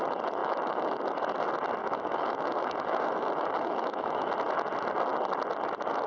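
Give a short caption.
Steady rushing noise of wind on the microphone over choppy open water, with no breaks.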